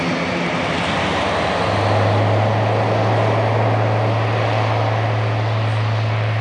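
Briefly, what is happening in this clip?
Airbus A400M's four TP400-D6 turboprop engines at takeoff power, their eight-bladed propellers droning as the airlifter makes its takeoff roll and lifts off.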